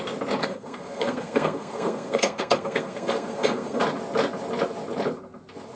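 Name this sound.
table saw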